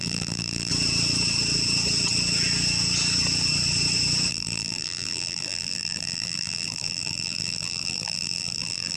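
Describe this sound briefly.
Steady buzzing chorus of insects in the forest, several high, even tones held throughout.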